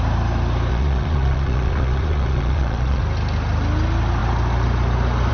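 Clark forklift's engine running steadily as the forklift carries a heavy engine on its forks, with a faint higher whine that comes and goes and rises in pitch about three and a half seconds in.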